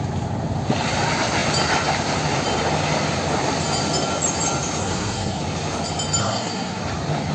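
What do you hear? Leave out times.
A whole banana tree being dragged by an elephant over a paved path: a continuous scraping and rustling of trunk and leaves on the ground.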